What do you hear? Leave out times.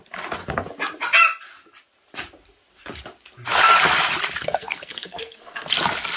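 Chickens clucking.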